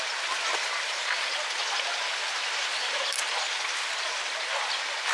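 Steady rush of flowing water in a shallow rocky stream, with a few faint short chirps and one sharp click about three seconds in.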